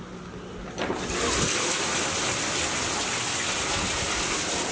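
Heavy rain pouring down outside, muffled at first and then loud and steady once a door is opened about a second in.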